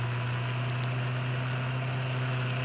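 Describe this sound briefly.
Motorcycle engine running at a steady cruise, its revs drifting gently up and down, with wind noise crackling on the microphone.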